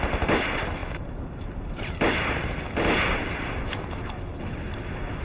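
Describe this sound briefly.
Battle gunfire.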